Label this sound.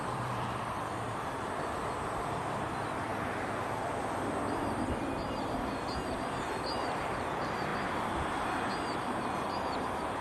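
train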